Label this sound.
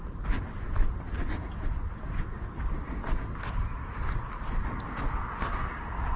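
footsteps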